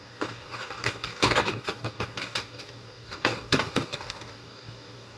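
Skateboard clattering on brick pavers: an irregular run of sharp clacks and knocks from the board and its wheels hitting and rolling over the bricks. It stops about three and a half seconds in.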